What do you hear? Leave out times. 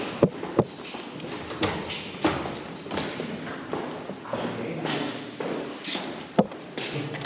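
Indistinct voices and footsteps on a hard floor, with about five sharp knocks or clicks spread through.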